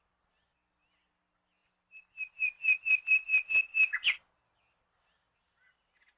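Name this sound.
bird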